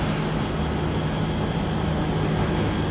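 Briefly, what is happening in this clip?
Steady low hum of a running motor.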